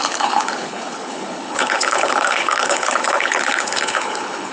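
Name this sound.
pouring water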